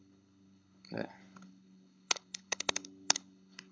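A quick run of about eight computer keyboard keystrokes a little past halfway, over a faint steady hum.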